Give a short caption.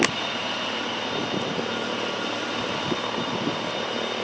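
Mooney M20J light aircraft taxiing: its four-cylinder Lycoming piston engine and propeller run at low taxi power as a steady drone, under a thin steady high whine.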